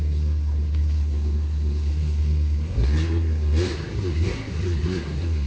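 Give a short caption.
Honda Civic four-cylinder engine with a straight-pipe exhaust, heard from inside the cabin. It idles with a steady low drone.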